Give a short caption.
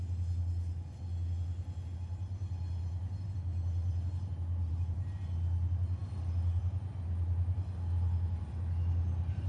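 Diesel freight locomotives' air horn sounding the grade-crossing signal: long, long, short, long.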